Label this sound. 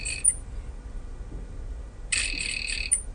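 sewing machine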